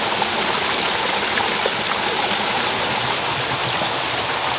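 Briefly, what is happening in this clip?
Shallow, rocky forest stream running over stones in small cascades: a steady splashing water noise.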